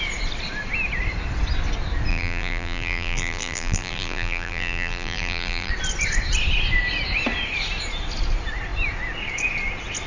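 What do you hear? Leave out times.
Many small birds chirping and twittering without pause.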